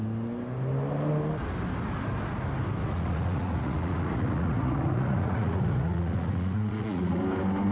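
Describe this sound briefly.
Sports car engines revving hard as the cars accelerate past in traffic: three runs of steeply climbing engine pitch.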